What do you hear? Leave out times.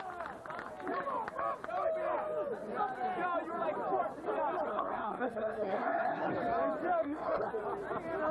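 Crowd of spectators chattering, many voices overlapping and calling out, with no single voice standing out.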